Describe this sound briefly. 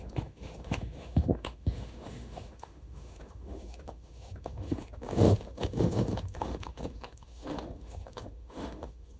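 Border collie chewing something hard, in irregular crunches with short pauses.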